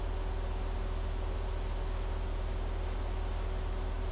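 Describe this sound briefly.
Diesel engine of a converted Rottne H20 forestry machine running at a steady speed, with a steady whine over a deep hum.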